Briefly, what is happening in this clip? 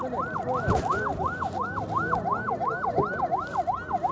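Rescue 1122 ambulance siren sounding a fast yelp.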